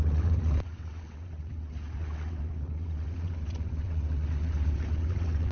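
Boat engine running with a steady low rumble, under wind and sea-water noise. The level drops abruptly about half a second in and dips sharply again near the end.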